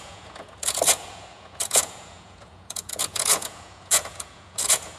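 Hand ratchet clicking in short back-and-forth strokes as it backs out a door check strap bolt, a few sharp clicks about once a second.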